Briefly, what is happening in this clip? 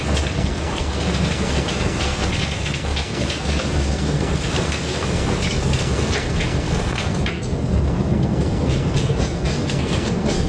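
Tram running along the track, heard from on board: a steady hum from the running gear and motors, with the wheels clicking over rail joints.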